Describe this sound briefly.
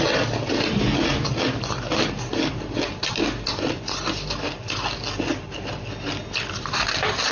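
Hard frozen ice being bitten and chewed, a dense run of small crackling crunches.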